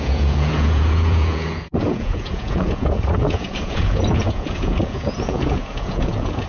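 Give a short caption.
A car driving on a road, its engine and road noise running steadily and rising and falling.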